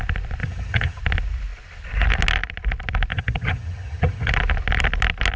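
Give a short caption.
A sea kayak's hull scraping and crunching over sand and stones in uneven spells as it is hauled up the beach on a line, with strong wind buffeting the microphone.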